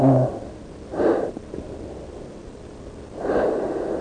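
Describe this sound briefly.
Rotax 503 two-stroke twin engine of an ultralight trike running at low taxi power, loud and distorted.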